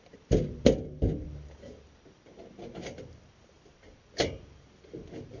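Sheet-metal furnace door panels being fitted back onto the cabinet: three knocks in quick succession about half a second in, one more sharp knock past the middle, and rubbing and scraping between them.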